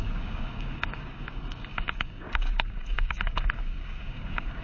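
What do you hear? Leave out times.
Downhill mountain bike ridden fast over a dirt and gravel trail: tyres rolling over loose stones and frequent irregular clattering knocks as the bike rattles over rough ground, under steady wind noise on the microphone.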